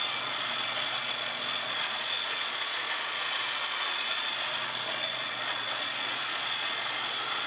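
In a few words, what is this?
electric motor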